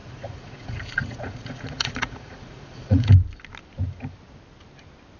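Knocks and thumps as a hooked striped bass is swung out of the water beside the boat: a few light clicks, then one loud knock with a low thump about three seconds in, and two softer thumps just after.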